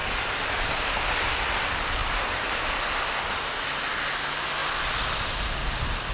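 Wind buffeting the microphone in uneven gusts over a steady hiss of sea surf washing on lava rocks.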